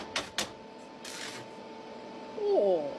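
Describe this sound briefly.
A laugh.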